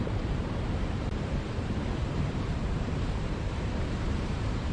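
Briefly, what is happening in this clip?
Waterfall and whitewater rapids rushing over rocks: a steady, full roar of falling and churning water.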